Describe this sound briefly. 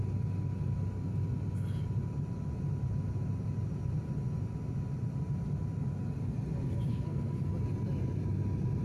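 Turboprop airliner's engine and propeller drone heard from inside the passenger cabin during the descent to land: a steady, loud low hum with a thin, steady whine above it.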